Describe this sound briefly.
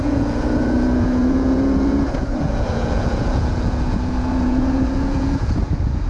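BMW R1150GS's air/oil-cooled flat-twin boxer engine under way.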